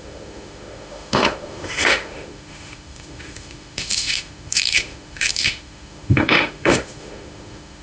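Hands handling cardboard parts on a desk: a string of short rustles and clicks, about half a dozen, between roughly one and six and a half seconds in.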